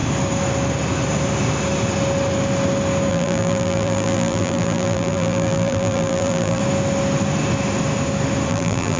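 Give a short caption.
Steady machine noise with a constant mid-pitched tone from airport ground support carts, ground power and pre-conditioned air, running while hooked up to a parked Airbus A380-800.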